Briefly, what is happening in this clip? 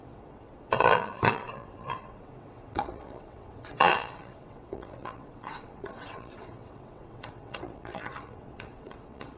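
A serving spoon knocking, tapping and scraping against a pot of cooked white rice as the rice is fluffed and scooped.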